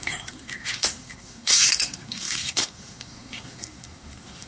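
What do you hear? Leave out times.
Small metal parts of a disassembled Abu Garcia Ambassadeur 5500 DA baitcasting reel clinking and clattering as they are handled during cleaning. The clinks come in irregular clusters, a few ringing briefly.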